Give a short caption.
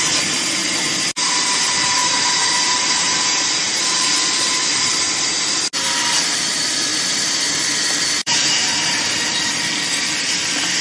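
Large industrial band saw running, its blade cutting through a log with a steady, high-pitched noise. The sound drops out very briefly a few times.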